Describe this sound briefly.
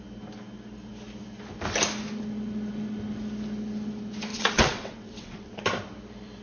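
Whirlpool side-by-side refrigerator doors being pulled open and pushed shut again and again, a dozen or more clunks and knocks of doors and handles. A steady low hum runs underneath.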